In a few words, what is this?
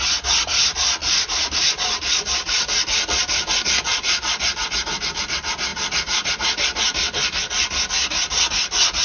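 sharpening stone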